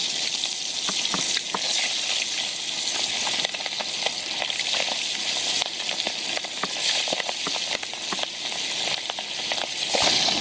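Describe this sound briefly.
Pieces of marinated balia fish sizzling and crackling as they fry in hot sunflower oil in a kadai.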